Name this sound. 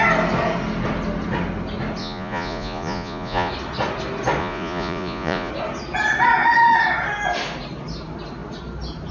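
rooster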